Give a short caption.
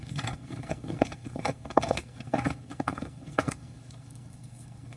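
Pit bull gnawing a large beef bone.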